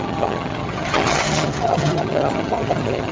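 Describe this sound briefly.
A truck engine idling steadily, a constant low hum, under people's voices, with a few sharp knocks.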